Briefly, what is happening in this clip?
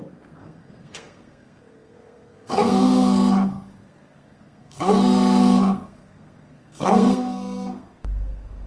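A mobile phone vibrating on a floor.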